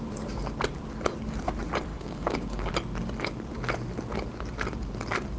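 A person chewing a bite of crisp baked pastry roll close to the microphone, a string of small irregular crunches, roughly two a second.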